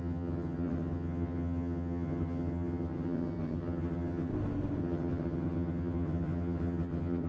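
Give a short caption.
Motorcycle engine running steadily while riding at road speed, mixed with wind and road noise.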